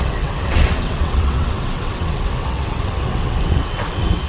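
Steady low rumble of a KiHa 40 diesel railcar's engine, heard from inside the passenger cabin as the train starts to pull away from a station. A single sharp knock sounds about a second in.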